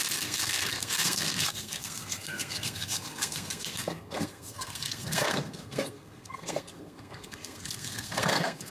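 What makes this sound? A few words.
knife cutting food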